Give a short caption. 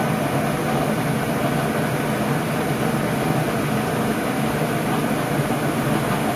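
Drain-cleaning water hose sealed into a washing-machine pan drain with a rubber cup, forcing water down the drain pipe.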